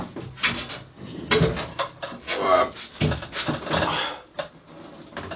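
Irregular metallic clunks and rattles: a stripped Vespa PK 50 steel frame and its loose parts being handled and shifted about on a workbench.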